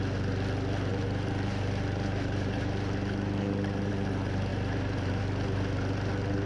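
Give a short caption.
Toro Super Recycler walk-behind mower's Honda single-cylinder engine running steadily under load while it cuts moderately wet, tall grass, with a strong low hum.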